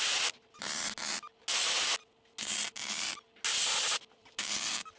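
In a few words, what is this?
welder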